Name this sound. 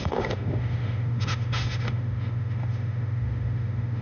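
pencil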